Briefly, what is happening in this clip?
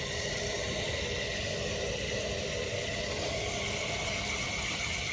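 Garden hose spray nozzle running water into a metal watering can of compost, a steady hiss of water filling the can to make compost tea for fertilizing.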